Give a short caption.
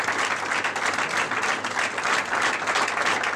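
A crowd applauding steadily, a dense run of many hands clapping.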